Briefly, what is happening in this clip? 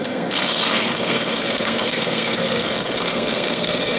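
Engine-driven welding generator running steadily.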